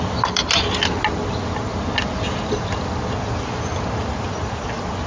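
A quick run of sharp clicks about half a second in, then a single click, as the compression tester hose and its fittings are handled, over a low steady hum.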